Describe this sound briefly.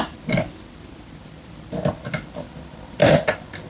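Lock pick and tension tool working the sliders of an Evva 3KS slider lock held in a vise.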